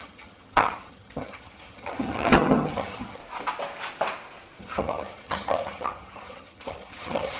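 Unpacking by hand: plastic wrapping and cardboard box flaps rustling, with scattered sharp knocks and a louder rustle about two and a half seconds in.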